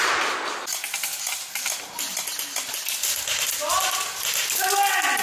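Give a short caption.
Small-arms gunfire in a training firefight.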